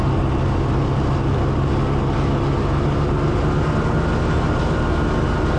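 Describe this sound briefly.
Engine of a small off-road vehicle running at a steady cruising speed as it travels across the ice.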